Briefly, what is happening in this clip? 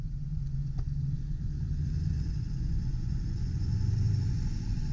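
1999 Ford F-250 Super Duty's 7.3L turbo diesel V8 running as the truck is driven, a steady low drone whose pitch shifts up and down several times with throttle and speed.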